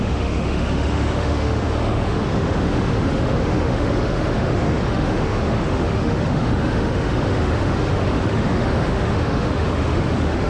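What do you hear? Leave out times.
Steady wind rush on the microphone from a KTM 1290 Super Adventure motorcycle at road speed, with its V-twin engine running underneath.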